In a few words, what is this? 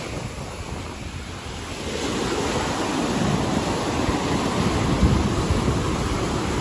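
ocean waves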